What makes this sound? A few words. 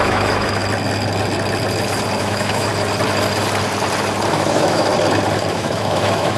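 electric motor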